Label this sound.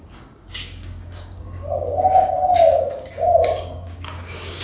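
dove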